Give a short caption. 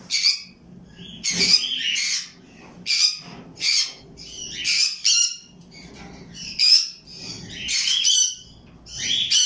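Caged parrots, a conure and rose-ringed parakeets, calling almost without pause: a rapid run of short, high squawks and chirps.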